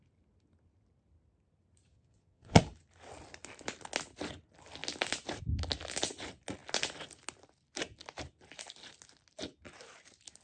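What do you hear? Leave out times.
Glossy slime being squeezed, stretched and pressed by hand, giving wet crackling and popping clicks as air pockets burst.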